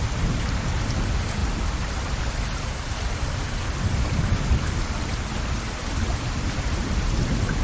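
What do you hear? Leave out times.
Rain falling steadily onto standing water, dense drops splashing on the flooded surface, with a low rumble underneath that swells now and then.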